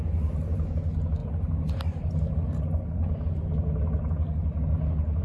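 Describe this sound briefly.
An engine running steadily, a constant low rumble.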